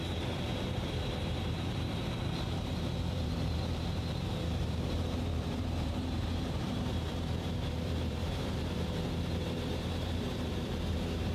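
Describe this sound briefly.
Light aircraft's propeller engine droning steadily in cruise flight, heard from inside the cockpit: a deep hum with steady overtones and the rush of air over the cabin.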